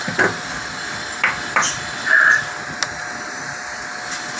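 Kitchen knife slicing a raw potato, the blade knocking on the wooden cutting board as each cut goes through: about five sharp knocks at an uneven pace. A short tone sounds about halfway through.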